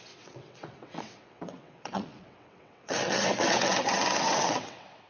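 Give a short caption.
Air-powered driver on a hose tightening the bolts of a foam canoe sponson.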